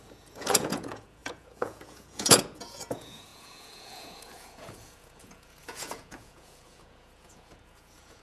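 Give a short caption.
Sheet-metal roofing panel being bent at its edge with a hand seamer while a cross-seam hem is formed: irregular metallic clanks and clicks.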